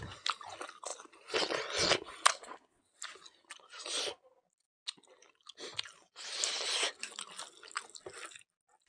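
A person chewing mouthfuls of mutton curry and rice, in irregular bursts of wet mouth noise with short silent gaps and a few sharp clicks among them.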